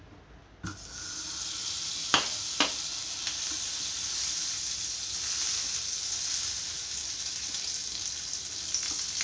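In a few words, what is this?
frying butter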